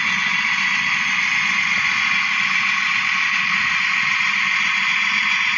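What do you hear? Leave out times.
Model railway timber wagons rolling past on the track: a steady whirring rattle of small metal wheels on rails.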